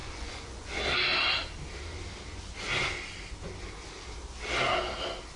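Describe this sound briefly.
A man breathing hard from the strain of decline push-ups.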